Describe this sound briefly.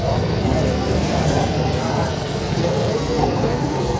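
Voices of people talking among a crowd, over a steady low rumble.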